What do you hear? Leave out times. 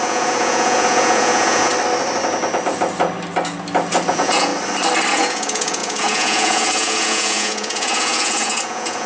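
Wood lathe running while a hand-held gouge cuts a spinning ash blank: a steady hiss of cutting over the lathe's hum, broken by several short gaps where the tool comes off the wood.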